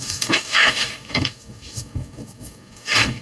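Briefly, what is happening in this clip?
Card stock and crafting tools being handled on a work table: short bursts of rustling, scraping and light clattering with quiet gaps between them.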